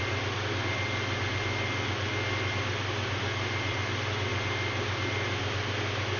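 Steady low electrical hum with faint hiss from an open microphone, unchanging throughout, with a faint thin high whine above it.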